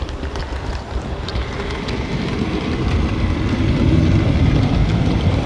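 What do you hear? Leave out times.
Model railway train running along the track, heard from a wagon riding behind the locomotive: a steady rolling rumble of wheels and motor with occasional sharp clicks.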